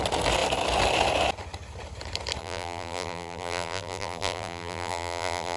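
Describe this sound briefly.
Plastic wheels of a toy bullet train pushed along a rough stone ledge.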